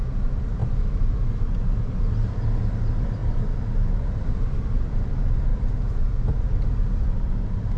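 Steady low rumble of a Toyota Tundra pickup heard from inside the cab while driving along a rough dirt trail: engine and tyre noise, with a couple of faint knocks.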